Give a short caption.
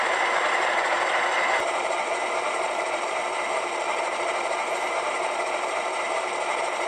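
An HO scale model locomotive's sound decoder playing a steady diesel engine idle through its small onboard speaker, giving a thin, buzzy drone.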